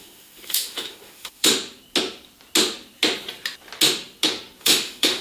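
A hand socket ratchet clicking as it is swung back and forth on the cylinder head nuts, about two sharp clicks a second.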